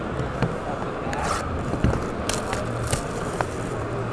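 A trading-card box and its plastic wrapping being handled and opened by hand: scattered clicks, scrapes and crinkles over a steady low hum.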